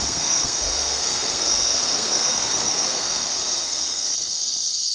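A steady, high-pitched chorus of nocturnal tropical-rainforest insects, over a rushing-water hiss from a river. The rushing stops abruptly about five seconds in, and the insect chorus carries on.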